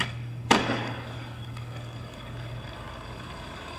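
Aggressive inline skates: a light click, then a sharp smack about two-thirds of a second in as the skater lands, followed by a low steady rumble of the wheels rolling that fades out about three seconds in.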